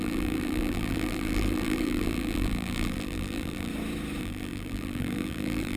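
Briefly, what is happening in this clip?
KTM 990 Adventure's V-twin engine pulling at low revs over rocky ground, the revs rising and falling.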